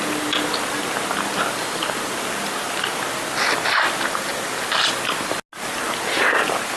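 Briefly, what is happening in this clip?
Close-miked chewing and biting of a mouthful of rice and fish curry, with scattered mouth clicks and a few sharp crunches.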